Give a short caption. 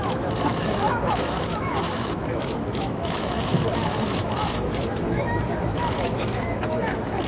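Open-air stadium ambience: indistinct, distant voices over a steady background hum, with scattered sharp clicks.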